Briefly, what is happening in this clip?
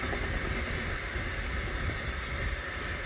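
Freight train hauled by an HVLE Stadler Eurodual (class 159) locomotive passing close by.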